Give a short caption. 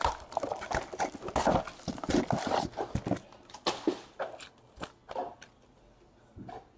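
A cardboard trading-card hobby box handled on a table.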